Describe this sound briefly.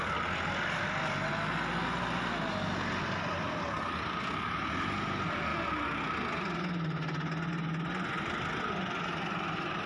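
Massey Ferguson 375 tractor's four-cylinder diesel engine running under load while its front-loader bucket digs into sand, the engine note rising and falling as the load changes.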